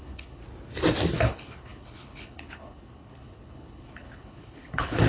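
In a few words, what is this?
scissors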